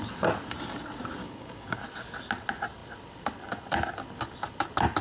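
Scattered light clicks and taps of a flexible plastic embossing-powder tray (Snappy Tray) being handled and bent to pour loose embossing powder back toward its jar. The sharpest clicks come about half a second in and again near the end.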